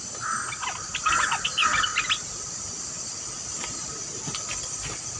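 Bulbul (dok taeng bird) giving a quick burst of short, sharp chattering calls for about two seconds, about half a second in, the harsh 'rik' scolding call. A steady high drone of insects runs underneath.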